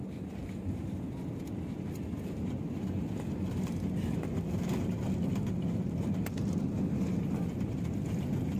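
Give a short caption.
Airliner cabin noise during landing: a steady engine and airflow rumble.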